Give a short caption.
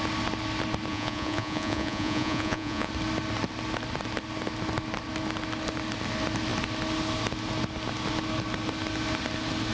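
Boeing 777-300 turbofan engines running at low taxi thrust: a steady jet whine made of several held tones over a rushing hiss, with fine crackling throughout.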